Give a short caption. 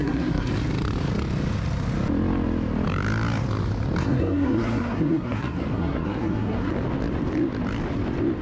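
Dirt bike engine running hard under the rider, heard from a helmet camera, its note rising and falling with the throttle, mixed with wind rushing over the microphone.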